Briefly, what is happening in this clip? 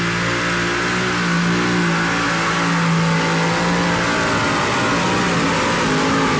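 Supercharged engine of a 2WD pulling truck running hooked to the sled.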